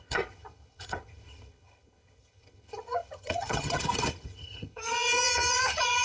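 A cleaver chops quince on a wooden cutting board with a couple of sharp knocks, then a hen flaps its wings hard as it struggles free of a child's arms. Near the end a small girl lets out a loud, long, high-pitched squeal of laughter.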